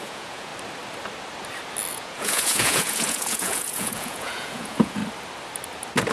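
A hooked wels catfish splashing and thrashing at the surface beside the boat, a loud burst lasting about a second and a half, over a steady hiss of moving water. A couple of sharp knocks follow near the end.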